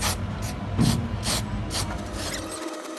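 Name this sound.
spray paint can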